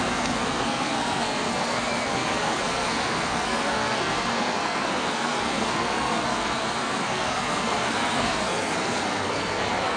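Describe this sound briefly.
City buses, among them a MAN, driving past one after another. Their engines and tyres blend into a steady, even traffic rush.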